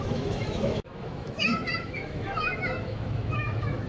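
People's voices: low murmured talk, then after a sudden cut about a second in, high-pitched voices talking.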